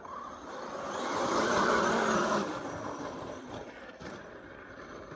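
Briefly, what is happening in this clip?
Losi 5ive-T 1/5-scale RC truck, Castle 2028 brushless motor on 8S, driving on wet soil: motor, drivetrain and tyre noise that swells and fades several times as the truck speeds up, passes and draws away, with brief sudden drops when the throttle is let off.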